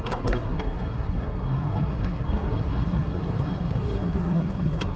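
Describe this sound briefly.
City road traffic: cars running past with a steady low rumble, and scattered light clicks and rattles.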